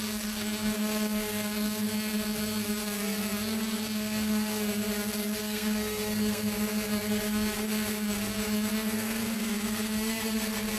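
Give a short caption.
Drone's electric motors and propellers whining at a steady, held pitch, recorded by the camera on the drone.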